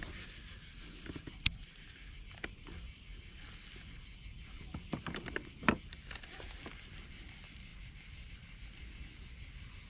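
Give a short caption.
Steady high-pitched insect chorus, with a few short sharp clicks here and there.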